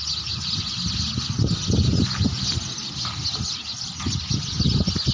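A dense chorus of many small birds chirping together from inside a thick hedge, a continuous chatter of short high chirps. A low rumble runs underneath.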